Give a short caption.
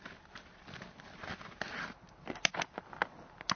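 Split-firewood campfire crackling and popping in a steel fire ring.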